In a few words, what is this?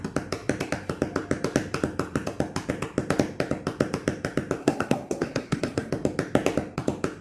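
tapping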